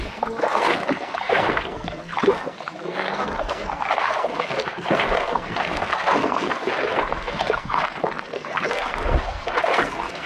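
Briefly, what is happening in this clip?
River water splashing and lapping around a kayak: an uneven, surging hiss.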